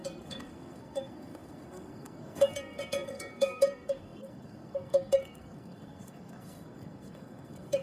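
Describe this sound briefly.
A cattle bell clinking irregularly in short runs of strikes as the animal moves.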